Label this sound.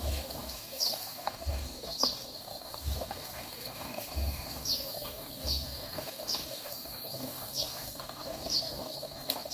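chirps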